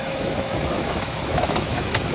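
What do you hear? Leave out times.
Miniature railway locomotive running along the track: a steady low rumble with a faint, even high whine, and a few sharp clicks.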